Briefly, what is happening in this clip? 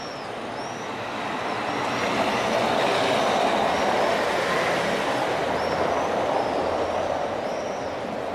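City street ambience.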